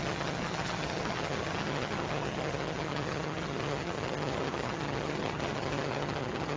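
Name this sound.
rocket engine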